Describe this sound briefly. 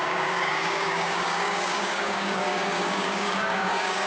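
A pack of compact stock cars racing past, several engines running at once in a steady, unbroken drone.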